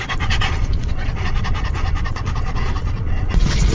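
A dog panting rapidly and steadily inside a car, over a low steady hum.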